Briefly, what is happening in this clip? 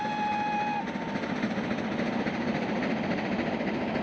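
Steam locomotive hauling a passenger train past at speed, a steady rumble of the engine and coaches on the rails.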